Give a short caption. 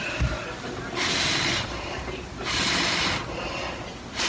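Person blowing by mouth across wet acrylic paint on a canvas to push it out in a Dutch pour.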